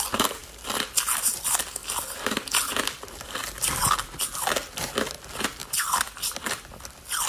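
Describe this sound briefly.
Biting and chewing a frosty chunk of ice: an irregular, continuous run of sharp crunches and crackles as the ice is bitten off and ground between the teeth.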